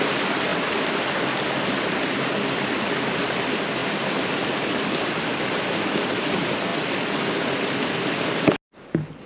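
A steady, even rushing noise like falling water. It starts abruptly and cuts off sharply shortly before the end.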